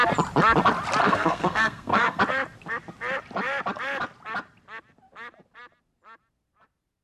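A duck quacking in a quick run of calls, several a second, fading away until they stop about five and a half seconds in.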